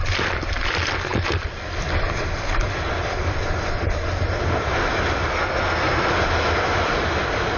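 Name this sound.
water rush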